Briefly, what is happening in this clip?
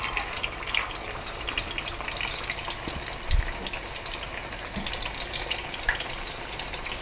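Beef chapli kebabs frying in hot oil: a steady sizzle with dense crackling.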